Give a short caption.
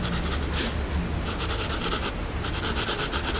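Pencil scratching on sketchbook paper in runs of quick back-and-forth strokes.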